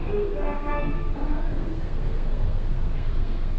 yokohama, colette mare, sale
Inside the shopping mall called colette mare. The sounds of different japanese female voices offering products and people who are shopping.
international city scapes - topographic field recordings and social ambiences
Japan, 29 June 2011, ~22:00